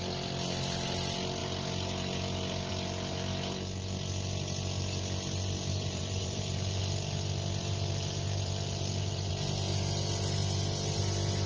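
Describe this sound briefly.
Inboard engine of a motorized outrigger boat (bangka) running at a steady cruising speed, heard from on board as a constant low drone.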